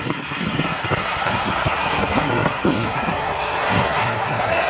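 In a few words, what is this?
jet engine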